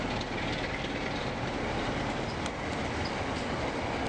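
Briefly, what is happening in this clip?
Class 47 diesel locomotive, with its Sulzer twin-bank diesel engine running, approaches and passes close by at the head of a train. Behind it, wagons and a new Class 197 diesel multiple unit towed without power roll past, their wheels clattering on the rails.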